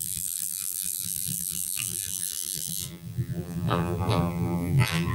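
White charcoal pencil rubbed rapidly back and forth on toned drawing paper, a faint, even scratching of many short strokes a second that stops about three seconds in. A few light clicks and one sharper click follow near the end, over a low hum.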